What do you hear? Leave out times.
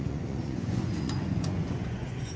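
Steady low rumble of a running motor vehicle engine, with a few light metallic clicks of a spanner on a motorcycle engine.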